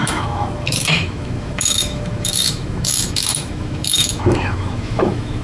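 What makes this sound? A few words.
bolts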